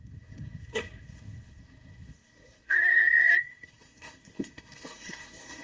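A person whistles once, a short note about three seconds in that rises slightly and then holds for about half a second, calling the Akita puppies. Before it there is a low rustling rumble and a single sharp click.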